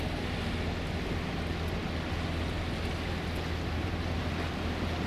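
Sailboat's auxiliary engine running steadily at high throttle, a low hum under a steady hiss of rushing, swirling water and wind as the boat is pushed through tidal rapids at full flow.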